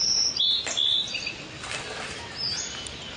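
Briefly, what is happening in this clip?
Small songbirds chirping.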